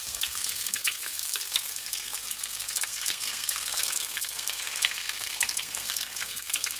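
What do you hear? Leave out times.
An egg and a sandwich frying in a frying pan, a steady sizzle. Scattered light clicks of utensils.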